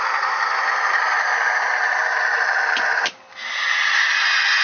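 Diesel engine sound from a SoundTraxx Tsunami decoder, played through the small speaker of an HO-scale diesel locomotive model. It is a steady drone with little low end. About three seconds in there are two clicks and a brief drop-out, then the engine sound resumes.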